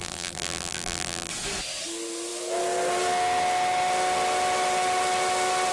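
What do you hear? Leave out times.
Steam locomotive whistle heard from inside the cab: a steady hiss of steam.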